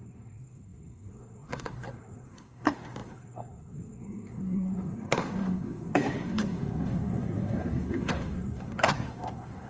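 Hard plastic clicks and knocks as Playmobil toy vehicles are handled, with a rear door of the toy fire SUV swung open and the dump truck's tipper bed lifted. A low steady hum runs underneath from about four and a half seconds in until near the end.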